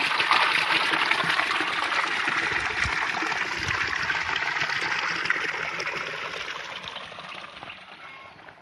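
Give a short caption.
Spring water pouring from a pipe into a stone basin.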